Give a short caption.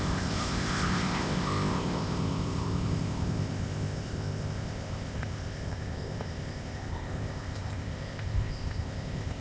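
Outdoor evening ambience of insects chirping.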